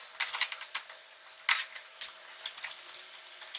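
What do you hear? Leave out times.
Light clicks, taps and small metallic rattles of a metal mounting plate and its screws being worked loose by hand from behind a motorcycle's plastic side panel beside the radiator. A few separate clicks come first.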